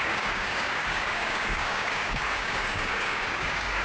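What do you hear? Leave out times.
Concert hall audience applauding.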